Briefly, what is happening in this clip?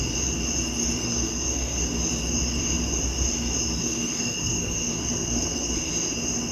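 A steady chorus of night insects trilling at several high pitches, each a fast, even pulsing, over a low steady background rumble.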